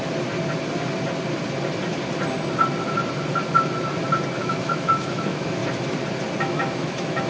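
Steady low rumble of Airbus A380 cabin noise while taxiing, with faint high tones coming and going from about two and a half seconds in.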